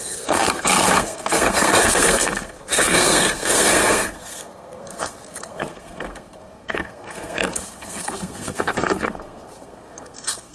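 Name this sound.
RC crawler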